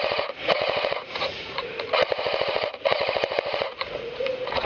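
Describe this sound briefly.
Airsoft electric guns firing in long full-auto bursts: a fast, even mechanical rattle of the gearboxes cycling and BBs going out.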